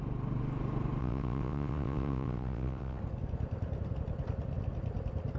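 Royal Enfield Classic single-cylinder motorcycle engine running steadily under way, then, about two and a half seconds in, settling to idle with an even pulsing beat.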